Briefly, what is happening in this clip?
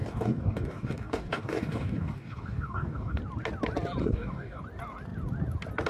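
An emergency vehicle siren sounds, first as one slow wail that rises and falls.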